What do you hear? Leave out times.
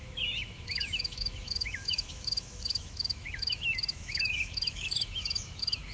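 Crickets chirping in a fast, even pulse, with many short, high, falling chirps over it and a low rumble underneath. The sound runs on unbroken.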